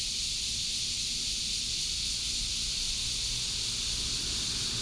中山東路二段, Xinwu Dist., Taoyuan City - Cicada and traffic sound
Facing the woodsCicada cry, traffic sound